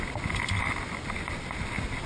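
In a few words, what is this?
water lapping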